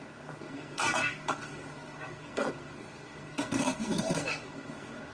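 Stainless steel steamer pot clanking sharply as it is set down onto its base pot about half a second in, followed by a few lighter knocks and a glass lid clattering into place around three and a half seconds in.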